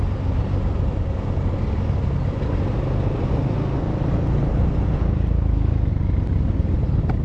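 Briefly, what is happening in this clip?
ATV engine running steadily as the quad is ridden along a rough dirt trail, heard from the rider's seat.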